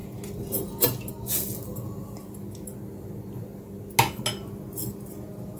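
Metal ladle clinking and scraping against a metal pot and a serving bowl as curry is ladled out: several sharp clinks, the loudest about three and a half seconds in.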